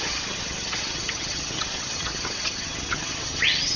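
Forest ambience: a steady high insect drone over faint hiss with a few soft ticks, and near the end a bird call that sweeps up in pitch and falls back.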